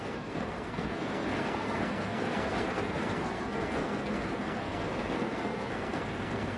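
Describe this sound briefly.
Heavy rain falling steadily on a vehicle, heard from inside the cabin as an even, continuous rush.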